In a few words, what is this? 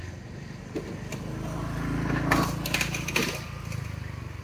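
vehicle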